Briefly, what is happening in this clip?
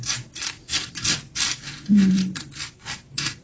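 Small plastic building bricks clattering and clicking irregularly as a hand rummages through a loose pile of pieces.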